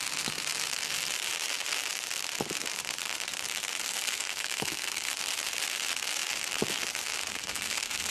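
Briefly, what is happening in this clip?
A 12-shot aerial firework cake firing.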